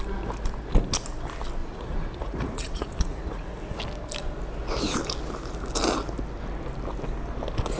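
Close-miked eating: a person biting and chewing a soft stuffed wrap dipped in chili sauce, with many short wet mouth clicks. There are louder noisy bites or slurps about five and six seconds in.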